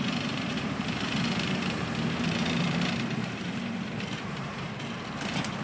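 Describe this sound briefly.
Routemaster double-decker bus engine running on the move, heard from inside on the upper deck: a steady engine drone over road noise that swells and eases.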